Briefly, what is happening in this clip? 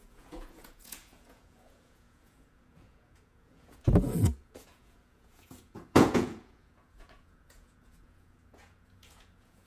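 A cardboard shipping case being cut open and unpacked. A box cutter slits the packing tape, and the cardboard flaps and sealed card boxes rustle and scrape as they are handled, with clicks throughout.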